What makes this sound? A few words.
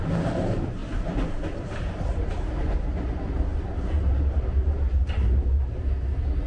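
train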